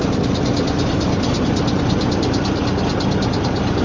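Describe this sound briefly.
Diesel engine of a FAUR L45H diesel-hydraulic narrow-gauge locomotive running steadily while it pushes loaded coal wagons, heard from the cab, with a fast, even clatter over a low drone.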